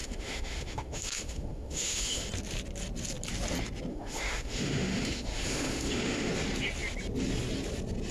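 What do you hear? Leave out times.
Birds chirping over farmyard ambience.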